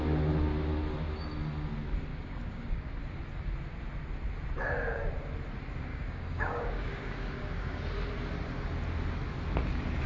Datong Rd., Xihu Township - Night street
Night walk in the streets of the town, Traffic Sound, Dogs barking, Binaural recordings, Zoom H6+ Soundman OKM II
Xihu Township, Changhua County, Taiwan, 3 January 2014